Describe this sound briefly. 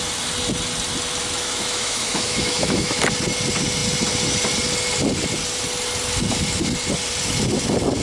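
Subaru Legacy 2.5i's EJ25 2.5-litre flat-four (boxer) engine idling, heard at the open engine bay.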